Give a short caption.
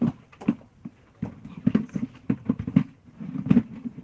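LEGO plastic sections being handled and fitted back onto a LEGO house: an irregular run of clicks and knocks.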